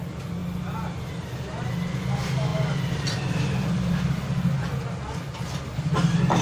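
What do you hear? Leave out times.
A steady low hum or rumble in the background, with a few light clicks of small parts and tools being handled on a workbench.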